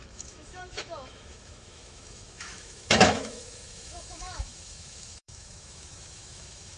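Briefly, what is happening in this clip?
A burger patty sizzling on a charcoal grill grate: a steady hiss broken by a few loud knocks.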